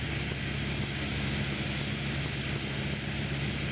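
Piper Warrior's four-cylinder Lycoming engine and propeller running steadily at cruise power, heard from inside the cockpit.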